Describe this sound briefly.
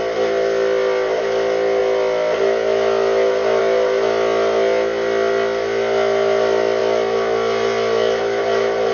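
Electric scroll saw running steadily, its motor humming at a constant pitch as the blade cuts through thin 5 mm plywood.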